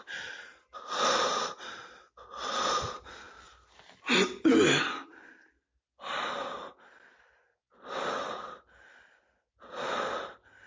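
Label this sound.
breathing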